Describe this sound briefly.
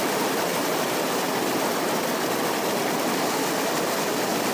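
Water rushing over river rapids at a weir, a loud steady rush.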